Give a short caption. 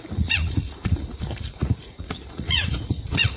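Hooves of a ridden horse walking over dry, hard dirt, an uneven clip-clop of knocks.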